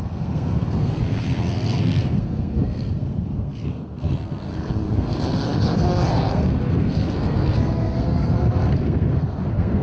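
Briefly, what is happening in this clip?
A Mitsubishi Lancer Evolution rally car's engine accelerating hard away.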